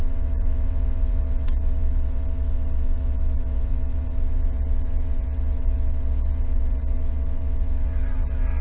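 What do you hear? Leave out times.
Steady low electrical hum with several steady overtones, unchanging in pitch and level.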